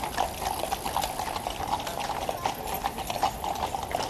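Clip-clop of shod cavalry horses' hooves on the road, many overlapping hoofbeats from a column of several horses, fairly faint.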